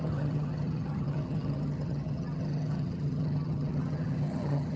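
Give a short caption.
Two Miles Magister trainers' four-cylinder de Havilland Gipsy Major engines and propellers droning steadily in flight.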